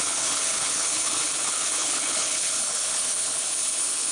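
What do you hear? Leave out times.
Wood-Mizer band sawmill running its band blade through a log, a steady loud sawing noise.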